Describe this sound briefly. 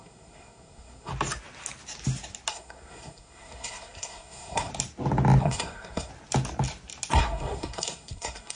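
Scattered light clicks and taps of hands handling a cardboard board book.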